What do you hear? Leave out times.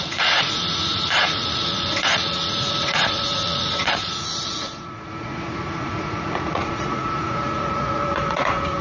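Multipro TIG 200A-SA inverter TIG welder's arc hissing on stainless steel in four runs.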